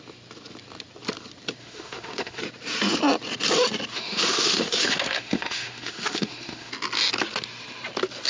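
Cardboard shipping box being torn open by hand: the lid pulled up along its seam, with irregular scraping, crinkling and sharp clicks that grow busier about two and a half seconds in.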